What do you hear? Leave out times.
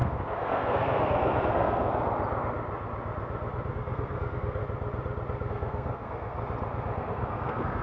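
2007 Honda Shadow Aero 750's V-twin engine running under way while riding.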